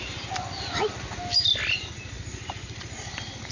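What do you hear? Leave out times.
Birds chirping and calling: short whistled notes and sliding calls.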